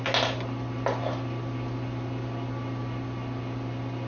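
Two brief sharp noises from a beagle puppy and a golden retriever at play, about a quarter second and about a second in, over a steady low electrical hum.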